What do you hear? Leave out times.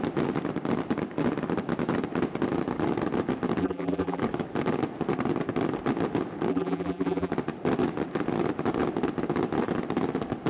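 Aerial firework shells bursting in a continuous barrage: dense, rapid bangs and crackle with no gaps.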